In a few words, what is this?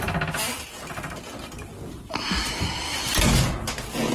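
oven door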